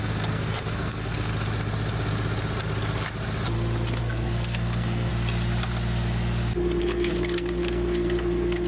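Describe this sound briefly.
Compact loader's engine running with its hydraulic concrete mixing bucket turning, the dry mix and concrete rattling and scraping inside the drum.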